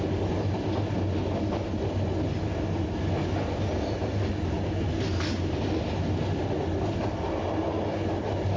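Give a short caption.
A passenger train running along the track, heard from its rear end: a steady rolling rumble of the coach wheels on the rails.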